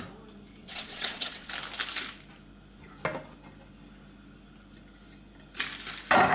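Kitchen handling sounds: a plastic wrapper rustling, a single click, then a wooden cutting board knocking and clattering as it is set down on the counter near the end, the loudest part.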